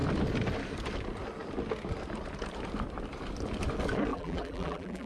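Mountain bike rolling down a dirt singletrack: tyre noise over the trail with wind rushing on the microphone and frequent small rattles and clicks from the bike over bumps. A sharper knock comes about four seconds in.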